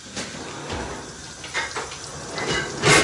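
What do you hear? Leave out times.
Kitchen handling knocks.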